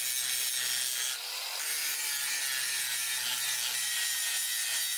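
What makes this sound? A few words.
angle grinder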